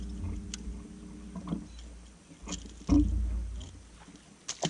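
Knocks and thumps on an aluminium fishing boat, with a few sharp clicks, as a bass is fought and lifted aboard in a landing net. A low hum fades out over the first two seconds, and a heavy thump comes about three seconds in.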